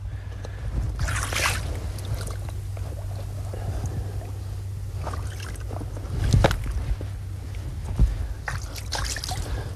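Shallow creek water sloshing and splashing in short bursts as a person in waders works a foothold trap into a muddy pocket at the water's edge, with a steady low hum underneath.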